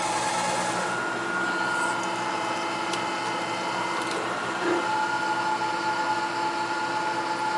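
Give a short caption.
Milling machine spindle running with a steady whine while drilling and reaming holes in a cast iron block.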